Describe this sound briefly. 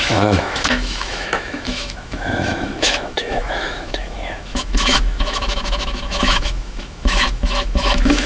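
Pen scratching a signature onto a cardboard CD digipak cover: a run of short rubbing, scratchy strokes with pauses between them, and quiet murmured voices now and then.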